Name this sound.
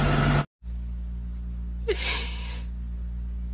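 robot vacuum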